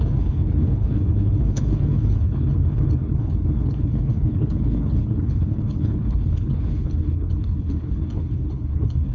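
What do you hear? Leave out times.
Car driving on a wet road, heard from inside the cabin: a steady low engine and road rumble, with a few faint clicks.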